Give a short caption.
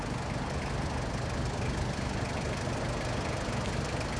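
A van's engine running steadily, growing louder as it draws near and pulls up.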